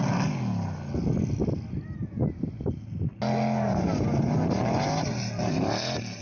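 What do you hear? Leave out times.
Drift cars' engines revving hard, their pitch swinging up and down again and again as the cars slide sideways through the corners with the rear tyres spinning.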